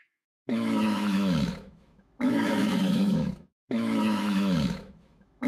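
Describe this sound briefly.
Animal calls in three runs.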